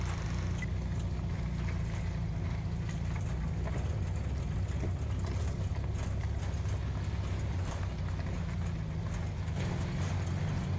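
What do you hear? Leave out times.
Vintage split-window VW bus's air-cooled flat-four engine and road noise while driving up a dirt mountain trail, a steady low rumble.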